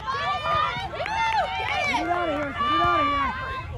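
Several voices calling and shouting over each other, many of them high-pitched children's voices.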